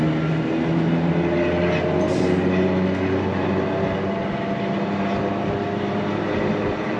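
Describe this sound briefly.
Berner Oberland Bahn train running, heard from inside the passenger car: a steady rumble and rail noise.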